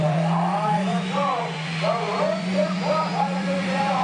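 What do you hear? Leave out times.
A John Deere pro stock pulling tractor's turbocharged diesel running hard at full throttle under load, with a high turbo whine that climbs steadily.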